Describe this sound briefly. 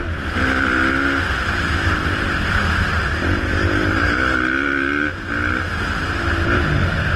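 Motocross bike engine under hard riding, revving up and dropping off again and again as the throttle is opened and shut for jumps and turns, with short lulls when the throttle closes.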